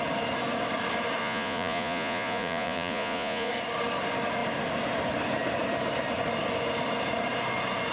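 Union Pacific double-stack intermodal freight train rolling past, a steady rumble of container well cars and their wheels on the rails.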